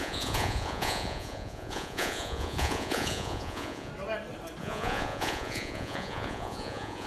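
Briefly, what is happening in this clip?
Squash rally: repeated sharp knocks of the ball coming off the rackets and the court walls, at irregular intervals, over people talking.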